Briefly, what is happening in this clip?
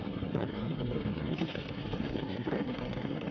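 Wind rushing over a bike-mounted camera's microphone and tyres rolling on tarmac during a fast road-bike descent: a steady rumble with a few knocks from bumps in the road.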